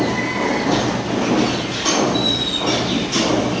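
Marker pen writing on a whiteboard: scratchy strokes with a couple of short high squeaks, over a steady low hum.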